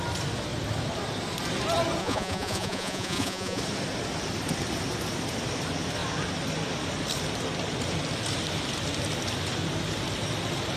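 Steady outdoor background noise with indistinct voices of people nearby and a few faint clicks.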